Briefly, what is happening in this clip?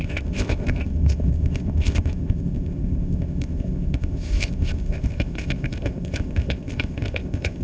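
A puppy eating from a cut-down plastic bottle, making a steady run of small wet licking and chewing clicks over a low rumble.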